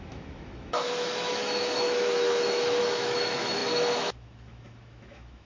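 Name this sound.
vacuum cleaner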